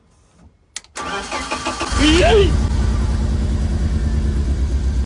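A car engine is cranked by its starter for about a second, then catches and runs loudly with a deep, steady rumble. A voice cries out just as it fires, and the sound cuts off suddenly near the end.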